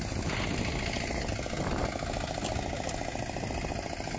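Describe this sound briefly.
Fishing boat's engine running steadily at idle, with a few short knocks and clatter on the boat.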